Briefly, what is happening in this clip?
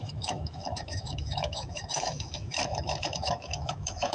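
Ratchet wrench with a spark plug socket clicking in short, irregular runs of ticks as spark plugs are loosened from the engine.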